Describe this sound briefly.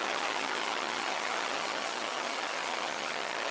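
Steady rushing background noise with no distinct events, even throughout.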